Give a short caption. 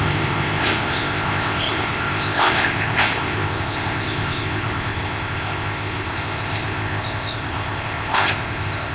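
JCB 8014 mini-excavator's diesel engine running steadily while it digs a trench in hard, compacted ground. A few sharp clunks from the bucket and digging arm.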